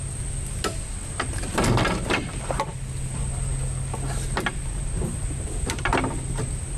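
Scattered knocks and clicks of fishing gear being handled in a wooden boat, louder in a cluster about one and a half seconds in, over a steady low hum and a steady thin high-pitched whine.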